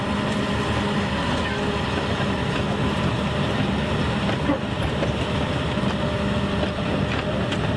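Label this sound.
narrow gauge train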